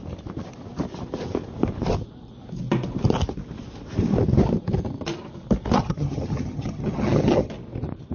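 Handling noise from a cardboard product box being moved about on a wooden table: a run of irregular rustles, scuffs and knocks.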